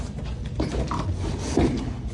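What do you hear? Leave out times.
Steady low hum of indoor room tone, broken by a few soft knocks and thumps.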